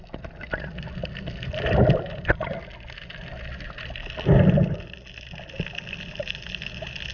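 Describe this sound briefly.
Water gurgling and rushing around a submerged camera while a freediver swims.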